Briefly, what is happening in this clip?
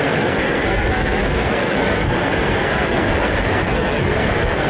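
River water rushing over boulders in shallow rapids: a steady, even rush.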